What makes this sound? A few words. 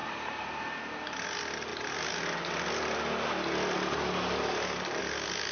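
DC motor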